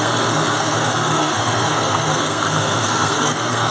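Tomato and spice masala sizzling and bubbling steadily as it fries down in a pan on a gas burner.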